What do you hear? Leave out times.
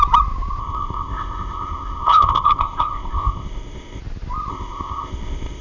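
Zebra dove (perkutut) singing.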